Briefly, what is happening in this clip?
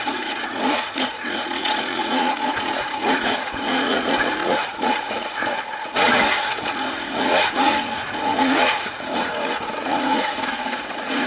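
Dirt bike engine revving up and down over and over as it labours up a steep, rocky trail, with the clatter and knocks of the bike striking rocks.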